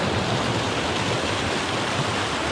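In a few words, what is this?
creek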